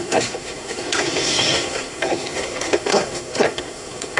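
Scattered small clicks and taps of plastic parts and wiring being handled inside the open chassis of a Philips CD473 CD player, the loudest tap about three seconds in.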